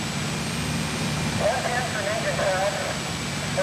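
A steady low engine drone runs throughout, like fire apparatus running at the scene. Over it, a firefighter's voice comes through a two-way radio, thin and tinny, about halfway in and again near the end.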